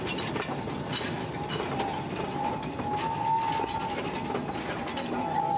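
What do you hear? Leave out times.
Narrow-gauge steam locomotive and a train of open wagons rolling slowly past, wheels clicking and rumbling over the rail joints, with a steady high-pitched squeal and passengers chattering.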